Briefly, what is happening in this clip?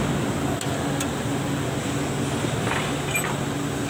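Light metal clinks and clicks from the steel hardware of a Toyota Hiace rear drum brake (shoes, springs and fittings) as it is handled and fitted.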